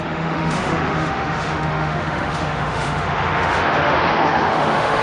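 Road traffic on a busy street: a steady engine hum under tyre noise that grows a little louder as vehicles pass.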